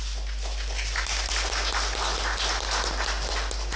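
Light applause from a small audience. It starts about a second in, with separate claps at about four a second, and fades away.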